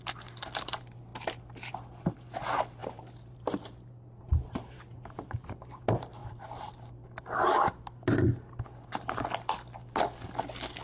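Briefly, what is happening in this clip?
Sealed trading-card boxes being opened by hand: wrapping tearing and crinkling, cardboard scraping, and the boxes knocking against the table in short, irregular bursts. A faint steady low hum runs underneath.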